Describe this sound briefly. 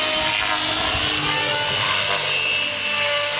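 JR Vibe E-8 electric model helicopter flying aerobatics: the rotor blades whooshing and the brushless motor whining, the pitch sweeping up and down again and again as the helicopter flips and swoops past.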